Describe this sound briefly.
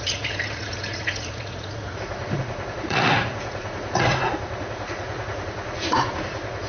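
Stainless-steel pots, a pan and metal tongs clinking and knocking as beef shanks are handled and moved about in a pot on a cooktop. The knocks are scattered.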